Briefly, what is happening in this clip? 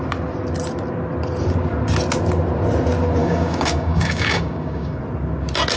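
Hands handling a phone and plastic screen-protector kit parts on a table: scattered sharp clicks and taps of plastic and glass with light rustling.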